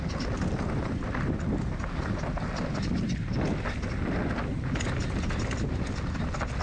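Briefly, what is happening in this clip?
Enduro mountain bike descending a trail at speed: wind rushing over the microphone, with tyres running over dirt and a constant clatter and knocking of the bike's chain and suspension over rough ground.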